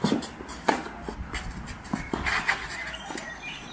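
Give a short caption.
Tennis rally on a clay court.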